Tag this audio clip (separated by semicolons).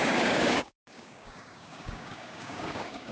loop; winter-sport; winter; snowboard; gliding; glide; sliding; snow; field-recording; slide; ice